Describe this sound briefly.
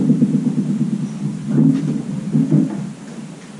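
A horse's hooves clopping on a concrete barn aisle as it is led into a stall.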